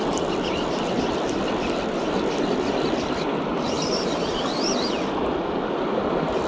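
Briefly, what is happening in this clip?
Steady rushing of the Provo River's current flowing past and over the riffles.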